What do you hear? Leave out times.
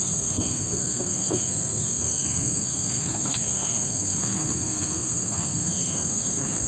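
A steady, high-pitched chorus of forest insects.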